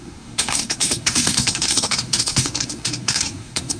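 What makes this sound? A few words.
keyboard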